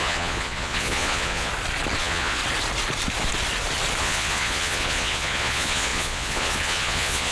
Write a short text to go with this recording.
A slow walk through a sweet corn field. The sound of the leaves passing by. Alscheid, Maisfeld, Ein langsamer Gang durch ein Maisfeld. Das Geräusch der Blätter. Alscheid, champ de maïs, Une lente promenade à travers un champ de maïs. Le son des feuilles quand on passe. Project - Klangraum Our - topographic field recordings, sound objects and social ambiences